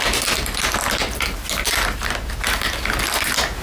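Handling noise right at a phone's microphone: an irregular run of quick clicks and rustles, like fingers tapping and brushing the phone and fabric or hair rubbing against it, dying away shortly before the end.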